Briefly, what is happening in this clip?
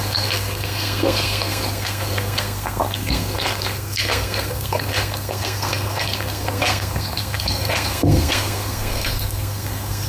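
Close-miked eating sounds of a person chewing soft food such as boiled potato and smoked fish: soft wet mouth sounds and small clicks, scattered irregularly.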